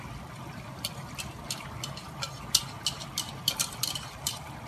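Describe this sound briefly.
BBQ sauce and soda mixture pouring from a bowl into a cast-iron Dutch oven, faint.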